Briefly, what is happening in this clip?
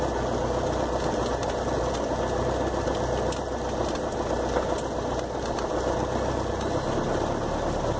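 Cessna 172's piston engine idling steadily at low power, heard from inside the cockpit.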